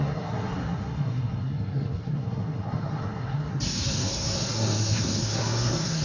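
Inside a moving Scania OmniLink city bus: a steady low engine drone with road noise. About three and a half seconds in, a loud, even hiss cuts in abruptly and keeps going.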